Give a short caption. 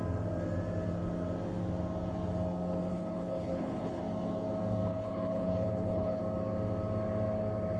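Several backpack leaf blowers running together at full throttle: a steady engine drone made of overlapping pitches that shift slightly as the operators work the throttles.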